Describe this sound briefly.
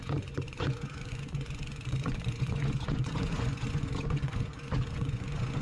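Mountain bike rolling over a rooty dirt singletrack, heard from a camera riding on the bike or rider: a steady rumble of wind and tyre noise with many small knocks and rattles as the bike goes over roots.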